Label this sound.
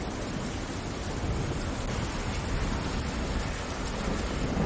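thunderstorm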